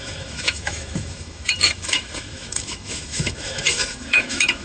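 A metal 16 mm wrench clinking and clicking against the alternator's lower mounting bolt and bracket while the bolt is being tightened. Sparse, irregular sharp clinks, most of them in the second half.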